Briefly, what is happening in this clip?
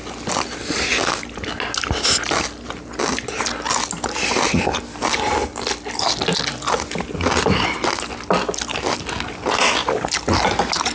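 Close-up chewing and crunching of mouthfuls of barley bibimbap mixed with young-radish (yeolmu) kimchi, with crisp, irregular bites all through.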